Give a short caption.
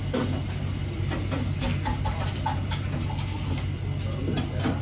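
Snooker balls knocking.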